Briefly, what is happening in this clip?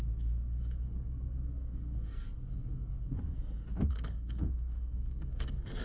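Low, steady engine and road rumble of a vehicle driving slowly, heard from inside its cab.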